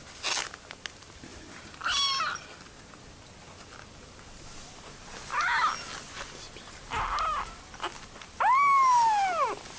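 Weaning-age tabby kitten mewing: four high mews spread out, the last the loudest and longest, rising and then falling in pitch. A sharp click comes about half a second in.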